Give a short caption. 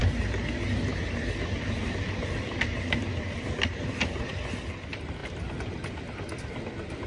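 Seven-and-a-quarter-inch gauge live-steam Avonside tank locomotive running along its track, heard from the footplate as a steady low rumble.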